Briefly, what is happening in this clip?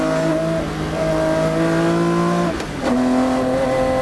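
BMW 320 Group 5 race car's engine under hard throttle, heard from inside the cockpit.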